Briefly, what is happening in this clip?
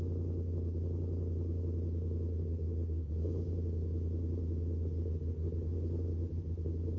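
A 2017 Ram 1500 pickup's engine running steadily with a deep, loud rumble.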